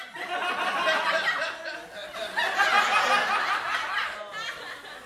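Audience laughter, many voices chuckling and laughing together, dying away about four seconds in.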